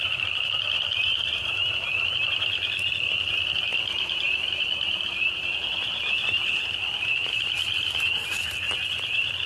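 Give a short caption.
A dense chorus of frogs calling: a steady, high band of massed peeping and trilling, with a lower layer of calls beneath.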